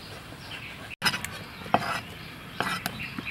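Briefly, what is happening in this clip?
Cleaver chopping and slicing raw beef on a wooden chopping board, a handful of irregular sharp knocks. Chickens and small birds call in the background.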